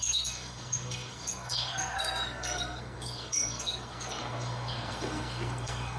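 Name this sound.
bird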